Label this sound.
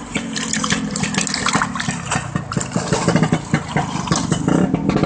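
engine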